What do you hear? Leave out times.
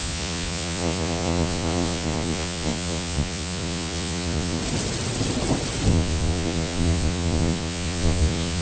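Steady rain falling.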